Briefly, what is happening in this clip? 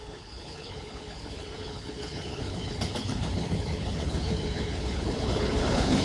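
Freight train passing at speed.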